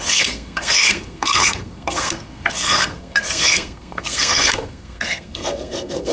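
Steel blade of a chair scrape, a fixed-blade scraper, shaving the edge of a hardwood board in repeated short scraping strokes, about two a second. The strokes stop about five seconds in and give way to a quieter, lower rubbing.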